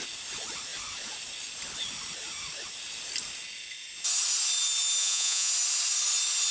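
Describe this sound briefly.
Bandsaw running and cutting a thin wooden board, with an uneven rasp as the blade works through the wood.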